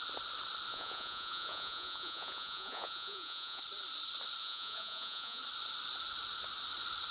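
Steady chorus of 17-year periodical cicadas: an unbroken din with a lower humming band and a stronger high hiss, never changing in level. Faint voices murmur underneath.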